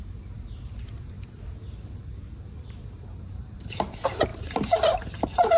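Domestic fowl calling: a quick run of loud, sharp calls starts about four seconds in, over a faint steady background.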